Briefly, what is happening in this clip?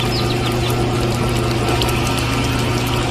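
Small electric motor running steadily with a low hum and a fast, dense rattle of ticks.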